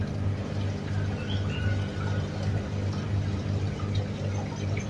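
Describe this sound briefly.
Aquarium water bubbling and dripping from a rising air-stone bubble stream, over a steady low hum.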